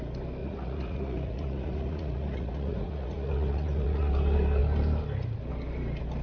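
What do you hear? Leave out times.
All-wheel-drive off-road motorcycle's engine running under load on a rutted dirt track, its note rising and falling with the throttle.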